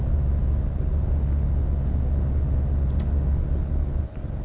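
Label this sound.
rumble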